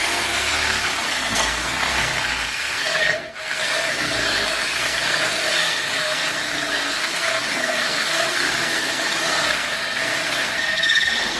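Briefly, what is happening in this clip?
An electric drill spins a wooden rod through a ring spanner lined with coarse P60 sandpaper, sanding the rod down into a round dowel; the motor's steady whine runs under the scraping of wood on abrasive.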